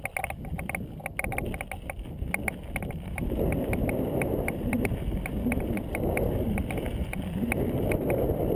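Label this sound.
wind noise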